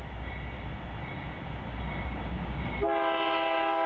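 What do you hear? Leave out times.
Air horn of a CN GE diesel-electric freight locomotive sounding the grade-crossing signal.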